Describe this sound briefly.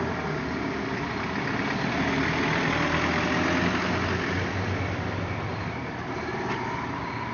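Road traffic on a street at night: a steady rumble and hiss of passing vehicles that swells and fades.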